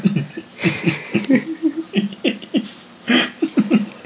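A person giggling and laughing in short breathy bursts.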